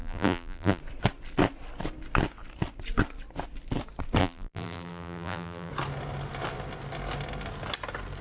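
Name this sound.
ice crunching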